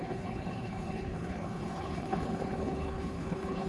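Steady hum with several constant tones from an idle, powered-up Haas ST-20 CNC lathe, with no cutting or spindle run-up.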